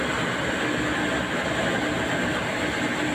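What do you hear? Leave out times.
Large marine diesel engines running steadily in a ship's engine room.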